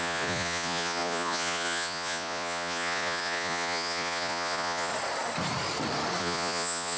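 Several radio-controlled offroad model cars racing together, their motors whining up and down in pitch as they accelerate and brake, over a steady hiss of tyres on the track.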